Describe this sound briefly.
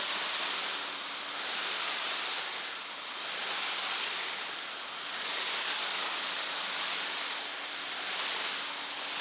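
Pressure washer driving a Ryobi rotary surface cleaner over concrete: a steady rush of spray with a whining motor tone.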